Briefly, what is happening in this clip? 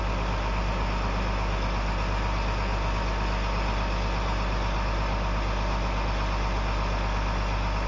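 Crane lorry's diesel engine running steadily, with a deep rumble and a steady whine.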